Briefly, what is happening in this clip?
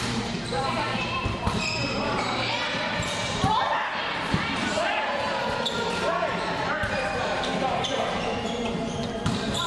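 Indoor volleyball rally in a large, echoing gym: the ball is struck sharply again and again on serve, digs and sets, while players shout and call out indistinctly.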